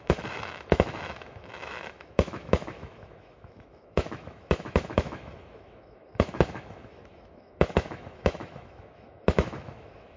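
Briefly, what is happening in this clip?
Aerial fireworks going off.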